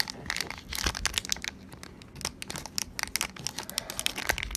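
Foil wrapper of a Pokémon trading-card booster pack crinkling as it is handled and pulled at to tear it open, in irregular runs of crackles.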